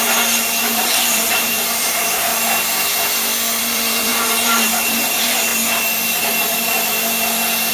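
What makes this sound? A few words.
electric motor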